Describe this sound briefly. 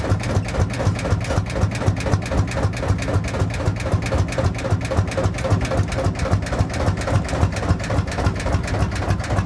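Lanz Bulldog tractor's single-cylinder hot-bulb two-stroke engine idling with a steady, even beat.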